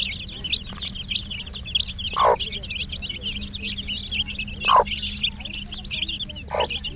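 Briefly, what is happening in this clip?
A flock of 20-day-old country chicken chicks peeping non-stop in a high, rapid chatter while feeding.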